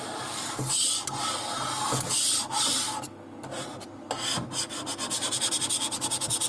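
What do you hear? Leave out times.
A small plastic tool rubbed firmly over blue tape on a 3D printer bed to press it flat: scattered scraping strokes.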